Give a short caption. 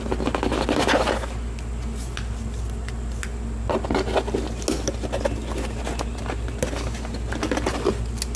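Hands handling small plastic spring clamps and black frame plates with wire mounts: scattered clicks, taps and short rustles, several sharp clicks standing out, over a faint steady hum.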